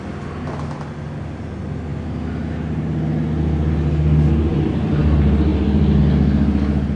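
A motor vehicle's engine rumble, swelling to its loudest about four to six seconds in and then fading as it passes by.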